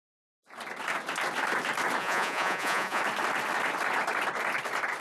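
Audience applauding: a dense patter of clapping that starts under a second in and cuts off abruptly at the end.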